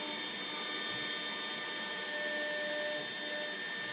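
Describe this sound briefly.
CNC router spindle with a 4 mm Polishcut cutter milling 10 mm polycarbonate sheet: a steady machine whine with high-pitched cutting noise.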